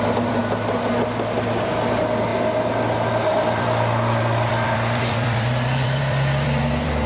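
Coach bus's diesel engine running steadily close by, a low hum that deepens slightly near the end.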